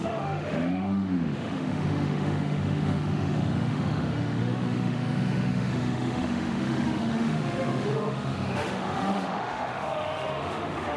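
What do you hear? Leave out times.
Several demolition-derby minivan engines running hard together, revving up and down several times as the vans push and ram each other.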